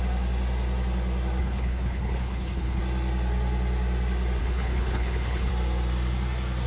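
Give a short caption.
A motor running steadily with a low, even hum.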